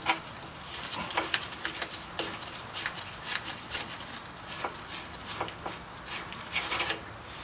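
Ratchet wrench with a half-inch socket clicking in short, irregular runs as a rear brake caliper mounting bolt is backed out, with light metal clinks and taps in between.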